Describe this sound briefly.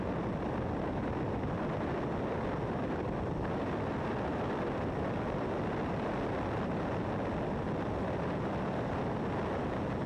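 Car driven at speed on a race circuit, heard through a camera microphone mounted outside on the front wing: a loud, steady rush of wind buffeting and road noise with no clear engine note.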